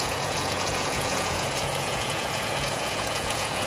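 Chicken pieces sizzling and simmering in their own juices in an enamelled cast-iron pan: a steady crackling hiss over a constant low hum.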